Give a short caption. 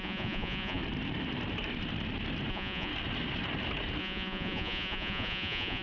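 Long freight train of covered wagons rolling past at close range: a steady, loud rumble of wheels on rail with a constant high-pitched hiss over it.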